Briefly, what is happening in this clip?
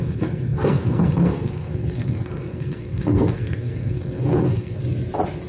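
Broth simmering quietly in a steel wok on an induction cooker, over a low steady hum, with a few short, light knocks and pops scattered through.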